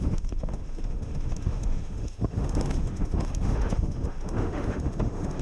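Nukeproof mountain bike ridden fast down a dirt trail: a steady rumble of tyres on the ground, the bike clattering with many quick knocks over bumps, and wind buffeting the microphone.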